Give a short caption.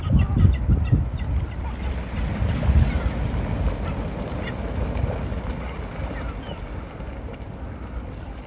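A large flock of gulls calling as it takes flight together.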